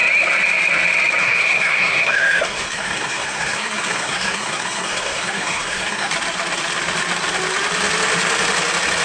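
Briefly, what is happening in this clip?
Toy chainsaw's small electric motor and plastic chain drive running overvolted from a bench power supply at about 12 volts.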